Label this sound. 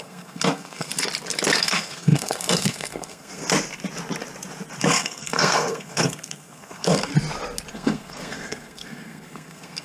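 ice axe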